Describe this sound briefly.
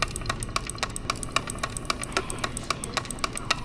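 Suspense film score.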